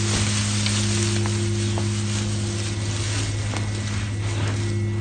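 Dry straw bedding rustling and crackling close to the microphone as a hand pushes through it, over a steady low hum.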